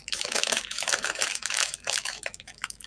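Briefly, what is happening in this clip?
Plastic wrapper of a mini Snickers bar crinkling and tearing as it is peeled open by hand.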